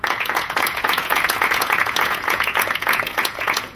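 Audience applauding with dense, many-handed clapping that begins suddenly and thins out near the end.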